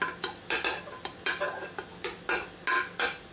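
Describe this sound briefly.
A table knife clinking and scraping against the sides and bottom of a glass dish as it swirls caramel through soft ice cream mixture. It makes a quick, irregular run of clicks.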